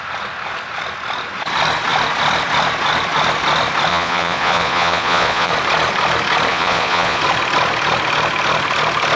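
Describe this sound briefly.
Ford 8210 tractor's six-cylinder diesel engine working under load pulling a plough.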